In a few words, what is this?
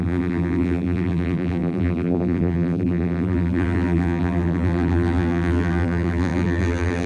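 freight train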